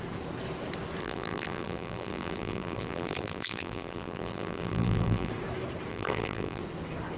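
A few sharp clicks and taps from a small metal piece being handled. The loudest come as a quick cluster about three seconds in, and a single sharp tap with a short ring about five and a half seconds in, as the piece is dropped into a plastic tub of foaming liquid.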